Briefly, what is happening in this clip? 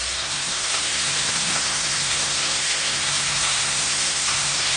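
Two whole scored tilapia frying in about two centimetres of hot corn oil.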